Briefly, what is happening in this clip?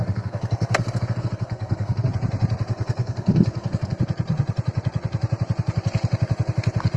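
Motorcycle engine running steadily at low speed, with a few sharp knocks and rattles along the way.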